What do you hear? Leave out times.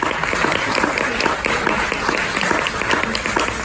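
Audience applauding: many hands clapping densely and unevenly, at a steady level.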